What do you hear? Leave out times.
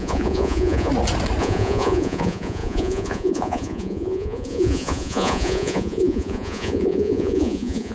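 Racing pigeons cooing in the loft, many overlapping coos going on continually, with a few faint clicks scattered through.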